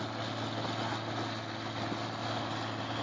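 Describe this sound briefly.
Heavy diesel machinery running steadily, with a constant low engine hum under a dense mechanical din.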